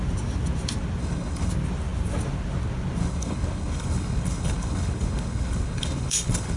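Snap-shut cover doors of a plastic CNC drag chain (cable carrier) clicking closed over a wire as they are pressed down by hand: a few sharp plastic clicks, the loudest near the end, with faint handling between.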